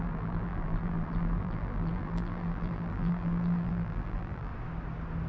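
Steady creek-side background: a constant rushing hiss with a low steady hum under it, a few faint high chirps and one light click about two seconds in.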